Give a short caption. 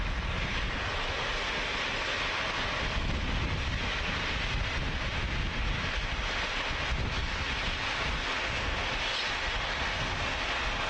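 Case Quadtrac 620 tracked tractor running steadily under load while pulling a Köckerling Vario cultivator and Brix roller: a heavy engine drone with a broad rushing noise over it.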